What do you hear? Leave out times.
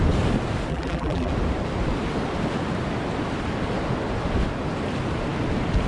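Whitewater rapids of the Nantahala River's Cascades at 250 cfs rushing loudly and steadily around a kayak, heard up close from the boat as it runs the rapid.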